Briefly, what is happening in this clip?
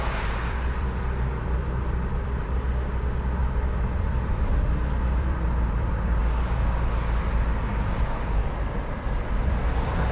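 Car driving along a road.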